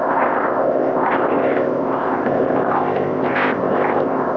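Jet noise from an F-22 Raptor's two Pratt & Whitney F119 turbofan engines as the fighter manoeuvres overhead: a loud, rough rushing sound that swells and eases several times.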